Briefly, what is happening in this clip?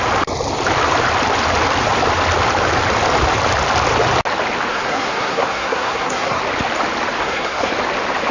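Creek water running over a shallow riffle, a steady rushing.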